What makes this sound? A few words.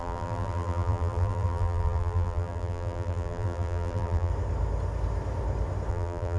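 truck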